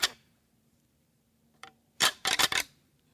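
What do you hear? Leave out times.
A pair of whitetail deer antlers being rattled together.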